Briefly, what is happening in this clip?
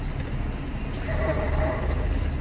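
Low engine and road rumble inside a moving car, as picked up by a dashboard camera.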